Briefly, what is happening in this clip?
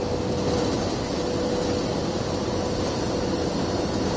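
Steady jet-engine and airflow noise inside an airliner's cabin during descent on approach, flaps extended.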